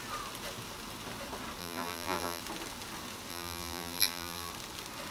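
Chicken sizzling steadily over hot charcoal on a barbecue grill, with a few light clicks of metal tongs against the grill and a sharper click a little after three and a half seconds in.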